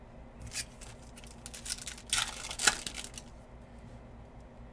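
Trading cards being handled and flipped through by hand: soft sliding and flicking of card stock, with a short burst of rustling and a sharper click about halfway through.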